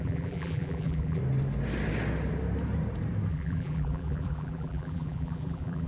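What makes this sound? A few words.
traffic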